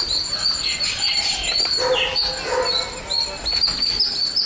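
Small birds chirping: a quick series of short high chirps, about three a second, with fainter calls beneath.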